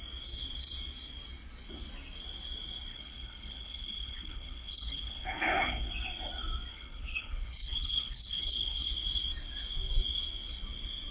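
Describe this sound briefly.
Night insects, crickets among them, chirping.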